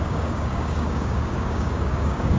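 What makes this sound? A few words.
background noise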